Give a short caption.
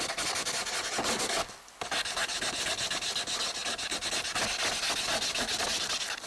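Charcoal and fingertips rubbing and scratching on a sketchbook page of newspaper collage, as the drawing is drawn in and blended. Long scratchy strokes are broken by brief pauses.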